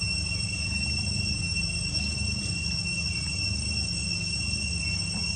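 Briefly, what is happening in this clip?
Steady high-pitched insect drone, crickets or similar, holding one unchanging pitch over a low rumble.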